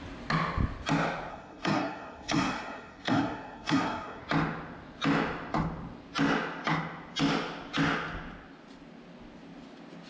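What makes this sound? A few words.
sledgehammer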